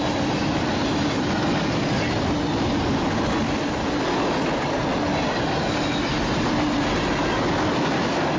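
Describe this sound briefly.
Norfolk Southern diesel freight train passing close by.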